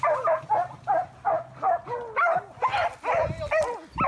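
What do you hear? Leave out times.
A pack of beagles in full cry, giving tongue on the line of a rabbit.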